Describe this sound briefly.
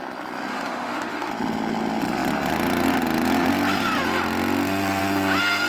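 Small two-stroke engine of a two-man petrol earth auger running under load as it bores a fence-post hole, its speed rising and falling as the bit bites into the soil.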